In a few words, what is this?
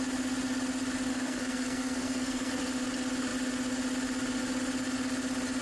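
serpentine belt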